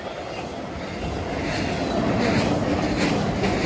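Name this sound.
train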